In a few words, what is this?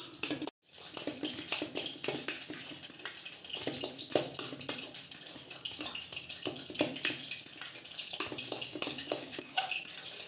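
mixing bowl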